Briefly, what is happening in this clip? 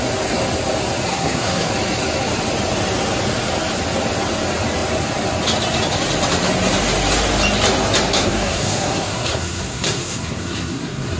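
Egg fried rice being stir-fried in a wok over a high-output gas wok burner: the burner's steady roar, with a metal ladle clanking and scraping against the wok now and then.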